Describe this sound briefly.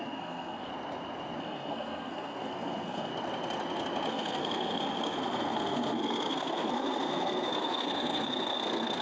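English Electric Class 40 diesel locomotive moving off slowly, its 16-cylinder engine running under a continuous high turbocharger whistle, the sound the class is nicknamed 'whistlers' for.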